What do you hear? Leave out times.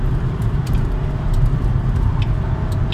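Car engine and road noise heard inside the cabin while driving at speed on a race circuit, the engine note shifting in pitch several times with throttle and gear changes.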